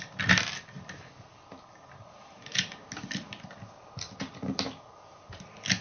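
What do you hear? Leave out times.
Plastic Lego pieces clicking and tapping as a small Lego car is handled and set down on a wooden tabletop: sharp, irregular clicks throughout.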